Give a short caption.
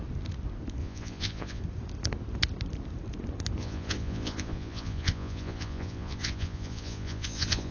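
Campfire crackling: irregular sharp pops and snaps over a low, steady rumble.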